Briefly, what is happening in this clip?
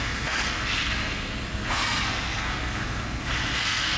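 Ice hockey rink ambience: a steady low hum with scattered echoing thuds and scrapes of sticks, puck and skates from play at the far end of the ice.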